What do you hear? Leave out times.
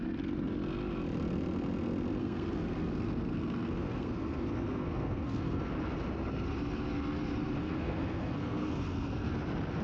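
Dirt bike engine running under way, its pitch rising and falling continuously as the throttle opens and closes.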